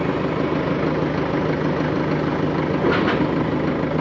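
4x4 engine idling steadily, with a brief louder burst a little past two and a half seconds in.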